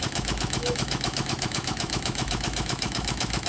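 Homemade solar Stirling engine built from a soda can, running on sunlight concentrated by a dish reflector and belted to a small generator: its moving parts knock in a rapid, even clatter of about ten beats a second.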